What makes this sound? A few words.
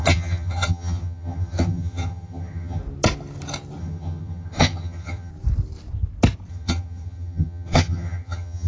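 hand tool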